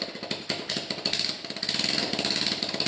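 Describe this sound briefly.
Lifan single-cylinder four-stroke engine of a Honda CT110 postie bike running on a freshly fitted NGK C7HSA spark plug, with a fast, even firing rhythm and its speed rising and falling a few times.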